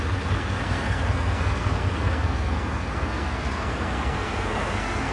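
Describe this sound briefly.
Freight train with diesel locomotives rolling slowly past.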